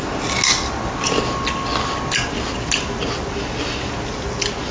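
A person biting into a raw jicama slice with one crisp bite about half a second in, then chewing it with scattered small crunches.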